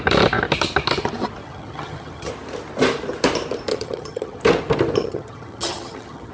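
Handling noise from a tape measure being worked close to the microphone: a quick flurry of rustling and clicks, then a few separate light clicks and knocks.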